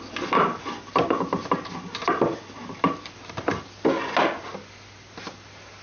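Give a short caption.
Wooden pieces knocking and scraping against a wall-mounted wooden shelf unit as they are handled and set in place.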